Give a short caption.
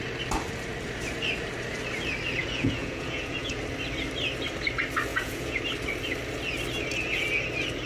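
Chickens peeping and clucking softly in the coop, many short high calls scattered throughout.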